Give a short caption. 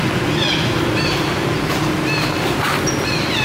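Infant macaques giving short, high, squeaky calls over and over, each call sliding down in pitch.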